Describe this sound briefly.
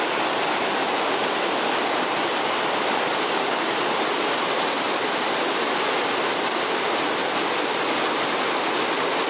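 Rocky stream cascading over boulders in white water: a steady, unbroken rush.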